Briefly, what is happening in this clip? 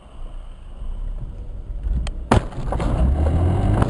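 Car driving, heard from inside.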